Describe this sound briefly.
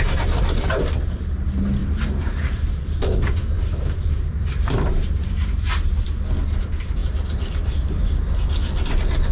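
Flexible filleting knife sawing between skin and flesh of a nannygai fillet on a plastic cutting board, a continuous rasping scrape, with a few sharp knocks.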